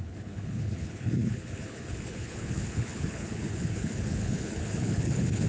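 Wind buffeting the microphone: an uneven low rumble that rises and falls.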